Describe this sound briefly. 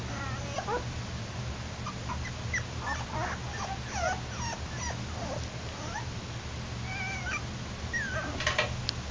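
Yorkshire Terrier puppies whimpering in many short, high squeaks, over a steady low hum.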